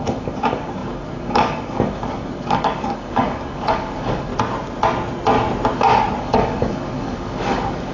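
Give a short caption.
Phillips screwdriver turning the screw of a hose clamp on a gas hose, giving a series of irregular clicks as the clamp is tightened down.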